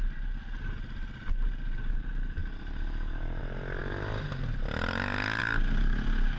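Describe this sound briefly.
KTM dirt bike engine under way, the revs rising and falling over and over as the rider works the throttle, with a few sharp knocks from the bike over the rough ground.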